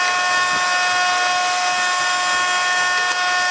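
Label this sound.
power tool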